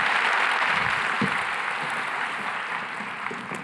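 Audience applauding, fading away steadily and cut off abruptly at the very end.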